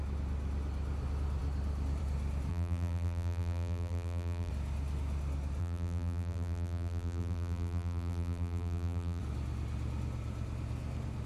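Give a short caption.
Dodge 318 V8 engine idling steadily, a low even hum.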